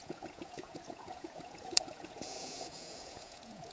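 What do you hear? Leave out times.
Scuba regulator breathing underwater.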